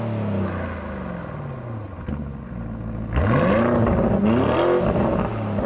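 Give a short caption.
Lamborghini Urus 4.0-litre twin-turbo V8, standing still and revved through its Akrapovič exhaust: about eight quick blips, each rising sharply and falling back, with two longer stretches of idle in between.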